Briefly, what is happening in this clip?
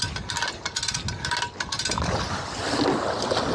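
Hand come-along ratchet being cranked: a long run of sharp metallic clicks with a ringing tone as the pawl skips over the gear, winching a tipped boat off a piling.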